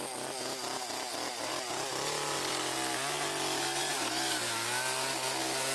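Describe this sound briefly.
Echo chainsaw running and cutting into a wooden slab to carve out a fish shape. The engine speed drops sharply and picks back up repeatedly as the throttle is eased and squeezed between cuts.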